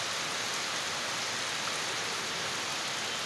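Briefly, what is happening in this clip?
Heavy rain pouring onto a flooded courtyard, drops spattering on standing water in a steady, even hiss.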